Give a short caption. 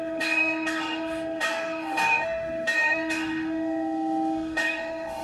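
Bells ringing.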